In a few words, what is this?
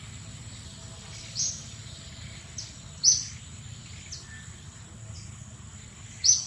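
bird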